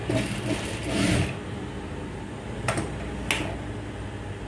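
Sewing machine running steadily as a seam is stitched on cotton pant fabric. Cloth rustles about a second in, and there are two sharp clicks around three seconds in.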